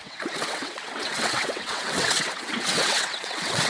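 A person wading through floodwater, the water sloshing and splashing with each stride, starting about half a second in.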